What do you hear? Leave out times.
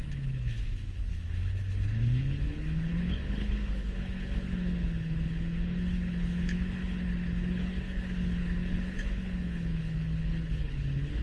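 Straight-piped C4 Corvette V8 heard from inside the cabin, its exhaust note rising and falling with the throttle.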